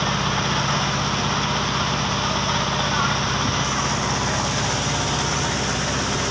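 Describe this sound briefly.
Boat engine running steadily, a constant low drone under a broad rushing noise of wind and water as the boat moves along the river.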